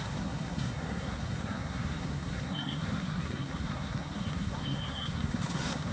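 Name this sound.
engine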